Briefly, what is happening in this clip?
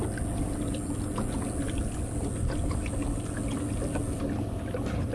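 Water trickling and lapping against a kayak's hull as it moves along, with faint scattered drips and ticks over a steady low hum.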